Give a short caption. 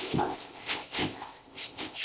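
Clear plastic wrapping rustling and crinkling as it is handled and pulled back, with a few knocks against the wooden packing crate.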